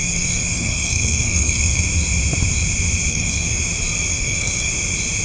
In the jungle outside Quibdo, Colombia - jungel1
Recording from jungle outside Quibdo, Colombia